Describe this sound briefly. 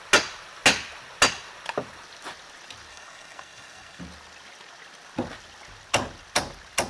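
Hammer blows on pine framing lumber, sharp strikes in two runs.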